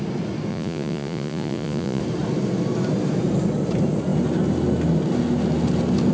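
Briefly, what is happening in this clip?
ATR turboprop airliner's engines and propellers at takeoff power during the takeoff roll, heard from inside the cabin.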